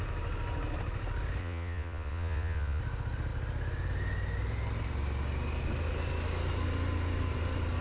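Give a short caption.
Harley-Davidson Pan America's liquid-cooled Revolution Max 1250 V-twin running as the motorcycle is ridden over a dirt course, its note rising and falling with the throttle over a steady low rumble.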